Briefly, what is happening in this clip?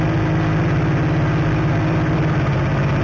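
Snowmobile engine running close to the microphone, steady at a cruising throttle.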